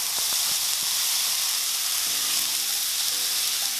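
Ground beef and chopped zucchini, onion and bell pepper sizzling in a hot nonstick frying pan as a steady hiss, stirred with a spatula.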